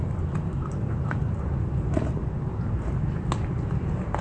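Lycan Shepherd puppies chewing and gnawing a frozen raw tilapia, with scattered crisp crunches and clicks of teeth on fish and bone, the sharpest just before three and a half seconds in, over a steady low background rumble.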